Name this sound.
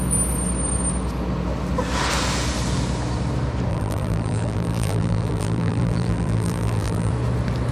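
traffic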